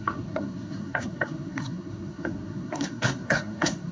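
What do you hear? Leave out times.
Plastic spoon scooping thick cake batter in a stainless steel mixing bowl: scattered light clicks and scrapes against the bowl.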